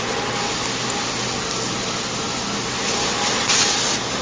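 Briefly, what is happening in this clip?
Yarn being drawn through crocheted stitches while sewing by hand with a needle: a handful of short, soft rasps scattered through, over a faint steady hiss.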